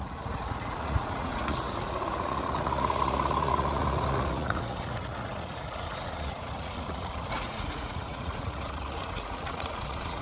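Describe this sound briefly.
Scania R450 tractor unit's 13-litre straight-six diesel idling steadily.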